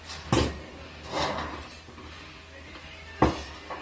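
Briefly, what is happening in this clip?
Galvanized sheet-metal duct stack being handled and knocked on a wooden workbench: three sharp metallic knocks.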